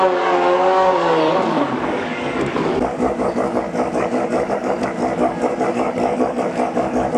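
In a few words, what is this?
motorcycle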